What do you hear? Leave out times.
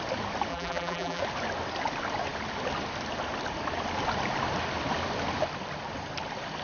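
River water flowing steadily over a shallow, rippled stretch of current.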